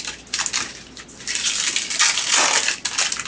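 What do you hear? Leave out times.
Foil wrappers of 2023 Bowman baseball card packs crinkling and tearing as the packs are opened by hand, in a string of bursts with short pauses between.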